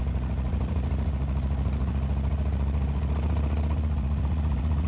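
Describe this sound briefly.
2022 Harley-Davidson Low Rider S's Milwaukee-Eight 117 V-twin running under way on the road, its exhaust note rising and falling with the throttle.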